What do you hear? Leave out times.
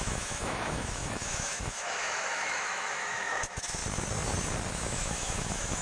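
Electric abrasive chop saw starting up sharply and grinding through steel tubing, the cut-off wheel throwing sparks as it bites into the metal.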